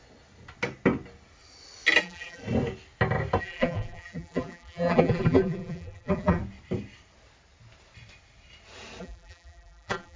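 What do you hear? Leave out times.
Scattered sharp knocks and clacks of aluminium bar clamps and cherry chair parts being handled and set on a wooden workbench during a glue-up.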